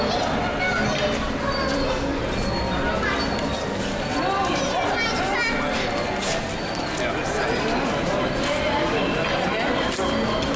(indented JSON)
{
  "title": "Porto, Portugal - Guitarist in the street",
  "date": "2016-08-22 17:19:00",
  "description": "Man playing guitar in the street, Porto, Portugal, Zoom H6",
  "latitude": "41.14",
  "longitude": "-8.62",
  "altitude": "42",
  "timezone": "Europe/Lisbon"
}